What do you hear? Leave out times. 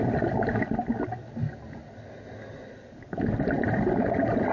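Scuba regulator exhalations heard underwater.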